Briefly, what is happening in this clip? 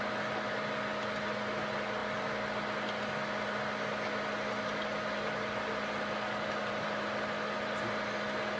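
H.E.S. 20-inch metal lathe running with no cut: a steady low hum with several faint whining gear tones over it.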